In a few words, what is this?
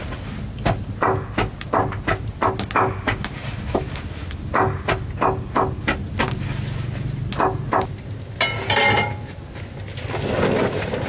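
knife chopping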